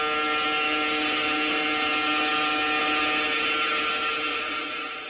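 A steady droning hum of several held tones over a hiss, fading out near the end.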